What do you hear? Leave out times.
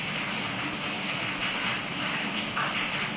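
Steady hiss of light, drizzling rain.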